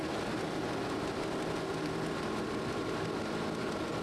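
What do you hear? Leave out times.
Nexat combine harvester running steadily while harvesting canola: a continuous machine drone with steady whining tones.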